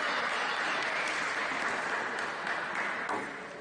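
Applause between points of a table tennis match, a steady patter of clapping that fades away near the end, with one sharp click about three seconds in.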